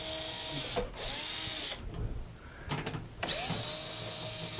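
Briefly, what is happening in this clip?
Power drill driving out the screws of a thickness planer's sheet-metal base cover panel, run in four bursts.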